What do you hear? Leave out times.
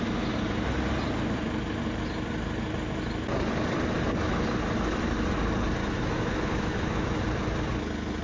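An engine running steadily at idle.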